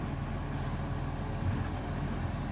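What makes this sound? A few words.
garbage truck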